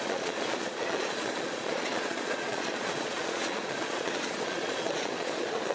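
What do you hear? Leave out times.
Coal hopper cars of a freight train passing close at about 60 mph: a steady, loud rumble and clatter of steel wheels on the rails that keeps on without a break.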